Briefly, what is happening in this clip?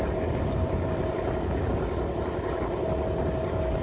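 TCDD DE 24000 diesel-electric locomotive running steadily with a steady whine, heard from an open coach window along with the rumble of the train's wheels on the rails.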